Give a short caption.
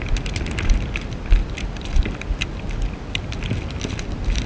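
Irregular crunching and ticking of footsteps through snow-covered dry weeds and brush, over a low rumble of wind on the microphone.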